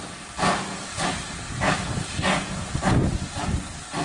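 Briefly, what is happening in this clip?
Steam locomotive getting under way.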